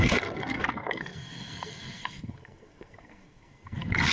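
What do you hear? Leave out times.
Scuba diver's regulator exhaust underwater.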